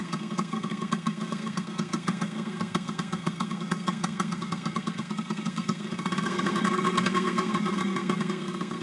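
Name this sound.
motorcycle engine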